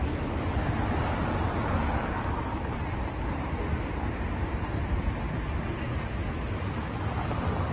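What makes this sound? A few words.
traffic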